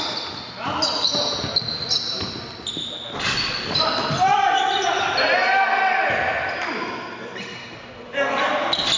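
Live indoor basketball game sound: a basketball bouncing on a hardwood gym floor, sneakers squeaking, and players calling out, all echoing in the hall.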